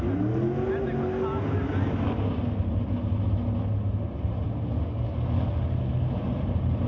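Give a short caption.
Outlaw 10.5 drag cars making a pass.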